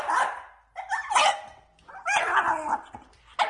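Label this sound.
dog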